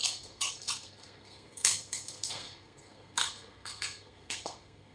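Crisp, hollow fried puri shells for pani puri crackling as they are broken open, a string of about a dozen short, sharp cracks.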